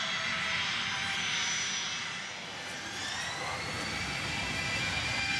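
Jet airliner engines with a steady rushing whine and several steady tones. About three seconds in, a higher whine rises in pitch as the engines spool up.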